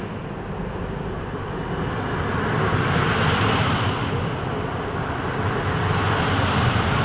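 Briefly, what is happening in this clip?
PKP Intercity passenger coaches rolling slowly past on the rails.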